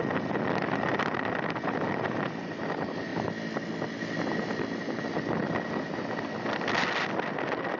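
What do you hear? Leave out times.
Automatic motor scooter running at cruising speed, its engine drone mixed with wind rushing over the microphone, and a thin steady high whine throughout.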